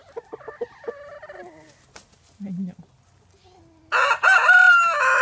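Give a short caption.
Chickens clucking softly.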